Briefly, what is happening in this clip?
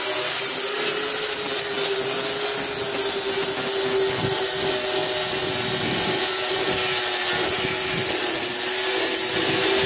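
A power tool running steadily.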